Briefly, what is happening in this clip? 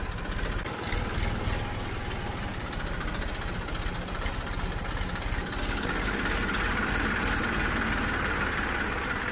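An engine running steadily at idle.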